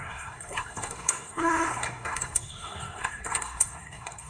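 Outdoor-gym exercise machine clicking as it swings, one sharp knock about every second and a quarter. A brief steady tone with overtones sounds about one and a half seconds in.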